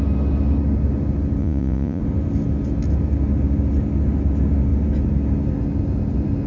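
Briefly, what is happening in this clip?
Steady jet-engine drone and low rumble heard inside the cabin of an Airbus A320-214 climbing after takeoff, from its CFM56 turbofans and the airflow past the fuselage, with a steady low hum.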